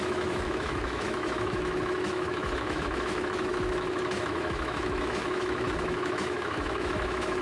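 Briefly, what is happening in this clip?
Scania R620's V8 diesel engine idling steadily, heard from close by at the front of the truck.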